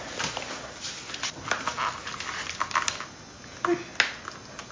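Soft crinkling of a plastic zip bag of icing being squeezed by hand, with scattered small clicks and taps from handling graham crackers on a foil-covered board.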